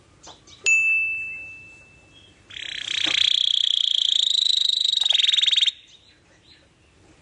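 Domestic canary singing: a loud, fast rolling trill, high-pitched, lasting about three seconds and ending abruptly. It is preceded about half a second in by a single clear ringing note that fades away.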